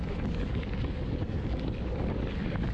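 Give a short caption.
Steady low wind rumble buffeting the microphone of a camera on a mountain bike racing at speed, with scattered light clicks and rattles.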